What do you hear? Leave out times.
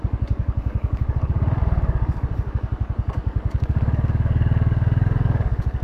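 Small step-through motorcycle's single-cylinder engine running slowly with an even, rapid pulse as the bike is eased off the trail to park.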